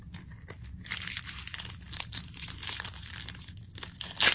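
A foil trading-card pack being torn open, its wrapper crinkling and crackling in ragged bursts that start about a second in.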